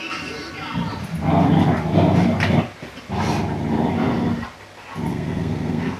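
Old English Sheepdog puppies growling in play as they tussle, in three long low growls with short breaks between them.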